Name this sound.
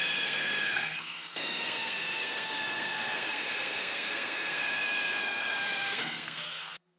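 power drill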